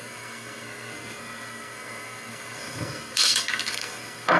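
Flush cutters snipping through a plastic header-pin strip: a sharp snap with a few small ticks about three and a half seconds in, then a louder short clatter near the end as something small and hard is put down on the desk.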